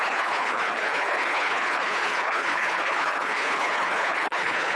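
A large concert audience applauding, the clapping dense and steady throughout.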